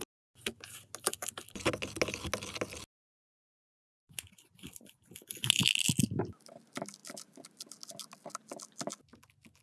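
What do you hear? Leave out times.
A string of small close-up handling sounds from a toy cooking kit, in short clips split by silent gaps: scissors cutting a plastic powder sachet, liquid poured from a small plastic cup into a clear plastic pot, and plastic parts clicking and scraping.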